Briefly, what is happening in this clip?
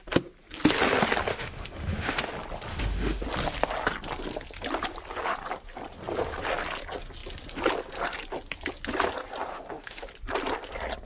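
Water splashing and sloshing over a hippo's head close to the microphone, in a dense run of irregular short splashes.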